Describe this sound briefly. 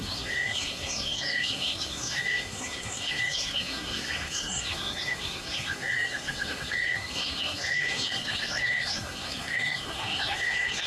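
Many birds chirping and twittering.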